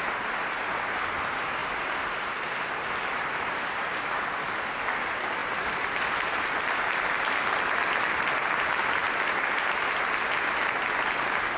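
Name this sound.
applause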